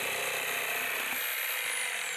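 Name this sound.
jigsaw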